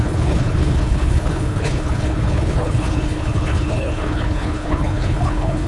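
Steady low rumble of street traffic with a constant hum running through it, and faint voices in the background.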